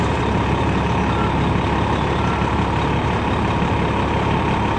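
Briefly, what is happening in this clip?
A 2001 MCI D4000 coach's Detroit Diesel Series 60 engine idling at a stop, its drone growing slowly louder.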